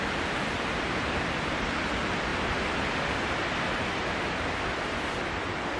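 Steady, even rushing noise with no distinct sounds in it.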